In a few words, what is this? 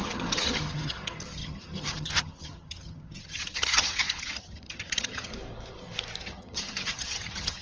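paper wrapper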